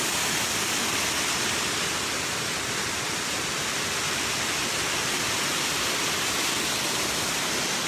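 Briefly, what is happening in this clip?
Steady rushing of the Moness Burn's waterfall and river water in the gorge.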